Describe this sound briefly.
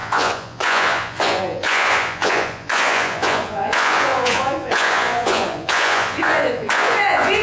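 Flamenco palmas.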